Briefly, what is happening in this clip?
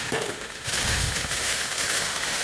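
Newspaper packing being crumpled and pulled apart by hand, a continuous crinkling and rustling of paper.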